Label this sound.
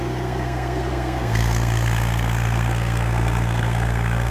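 excavator engine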